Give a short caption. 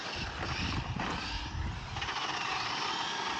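Brushless electric RC cars running at speed on asphalt: a high motor whine rising and falling with the throttle over tyre hiss.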